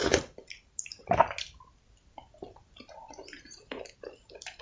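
Two slurping sips of hot tea from a mug, one right at the start and one about one and a half seconds in, followed by many soft, wet mouth clicks.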